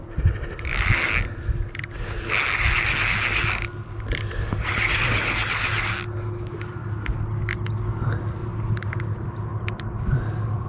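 A fishing reel at work while a hooked carp is brought in: three bursts of mechanical whirring, each a second or so long, with scattered light clicks after them. A steadier rushing sound starts near the end.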